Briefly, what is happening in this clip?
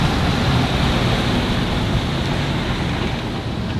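Steady rumble of a vehicle driving, engine and road noise with a rush of wind.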